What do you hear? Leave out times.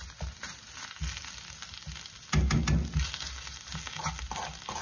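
Sliced onions sizzling in hot oil in a black metal frying pan, stirred with a metal spoon that scrapes and clicks against the pan.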